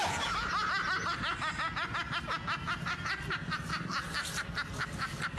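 A laugh track: many people chuckling and snickering at once, dense and continuous.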